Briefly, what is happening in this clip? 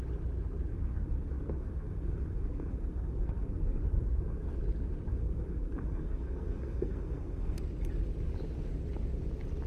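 Steady low rumble of wind on the microphone and river water at the bank, with a faint steady hum.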